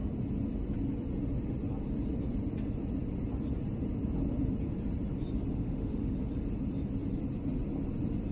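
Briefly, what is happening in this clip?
Steady cabin rumble of an Airbus A320neo (A320-271N) on final approach, heard from a window seat beside its Pratt & Whitney PW1100G geared turbofan: deep engine and airflow noise holding an even level throughout, with no touchdown thump.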